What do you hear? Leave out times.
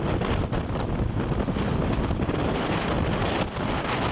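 Storm-force wind buffeting the microphone: a loud, continuous rush that swells and eases a little, with brief lulls. Heavy surf breaking on the rocky shore lies beneath it.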